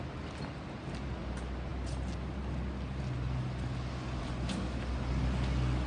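A low, steady engine hum from a nearby motor vehicle, building up about a second in, with a few light footstep clicks over it.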